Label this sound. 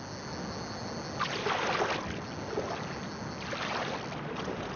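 river water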